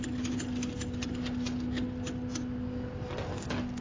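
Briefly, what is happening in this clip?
Peterbilt rollback tow truck running with a steady hum, while chains rattle and metal clanks against the steel diamond-plate deck.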